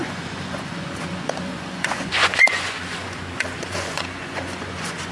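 A handful of sharp knocks over a steady low hum, the loudest a little over two and a half seconds in with a brief ringing tone: a baseball struck by an aluminum bat during infield ground-ball practice.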